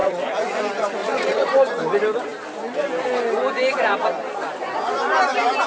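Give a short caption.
Several people talking at once, a steady chatter of voices with no other clear sound standing out.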